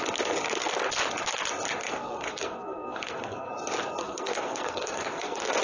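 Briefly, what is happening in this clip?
Plastic candy packaging crinkling and crackling as it is handled and opened by hand, an uneven run of rustles and crackles.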